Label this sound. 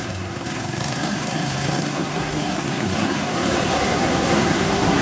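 forage chopper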